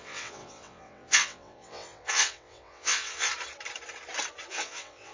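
Metal turbocharger parts clinking and clanking against a metal wash basin as they are handled. Three sharp clanks come about a second apart in the first half, followed by lighter clinks.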